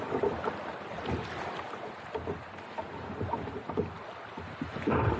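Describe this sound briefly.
Choppy water lapping and splashing against a fishing kayak's hull, with wind on the microphone.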